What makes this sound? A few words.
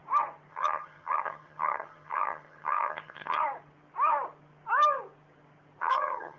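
cat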